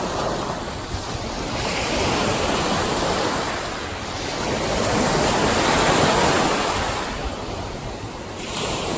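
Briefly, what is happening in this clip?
Small ocean waves breaking and washing up a sandy beach.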